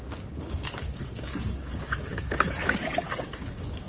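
Steady low rumble with water sloshing, and scattered short clicks and taps that come thickest a little past halfway.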